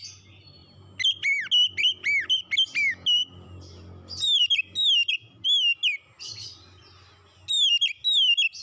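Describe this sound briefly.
Oriental magpie-robin (kacer) singing loudly: bursts of rapid, sharply down-slurred whistled notes, repeated phrase after phrase with short pauses between them.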